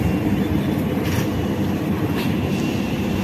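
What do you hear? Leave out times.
Stainless-steel passenger train coaches rolling slowly past: a steady low rumble of wheels on rail with a few light clicks.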